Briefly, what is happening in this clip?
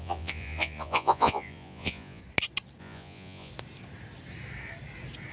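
Crows cawing on and off, harsh calls spread through the whole stretch.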